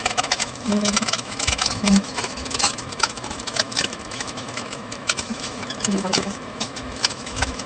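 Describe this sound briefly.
Scissors snipping through thin cardboard in short, irregular cuts, with crisp clicks and rustling as the sheet is turned.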